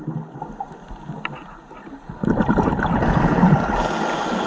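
Scuba diver breathing underwater through a regulator: a burst of exhaled bubbles starts suddenly about two and a half seconds in and carries on, with a higher hiss near the end.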